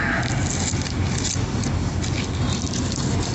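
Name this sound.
plastic seal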